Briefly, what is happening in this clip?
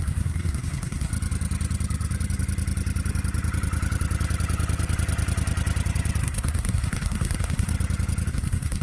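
Honda CX500 cafe racer's V-twin engine running.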